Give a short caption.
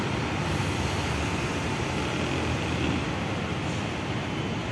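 A large bus engine running steadily as the bus moves off, over a steady background of traffic noise.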